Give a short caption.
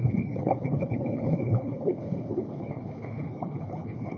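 A few light water splashes as a released bass kicks away through shallow water.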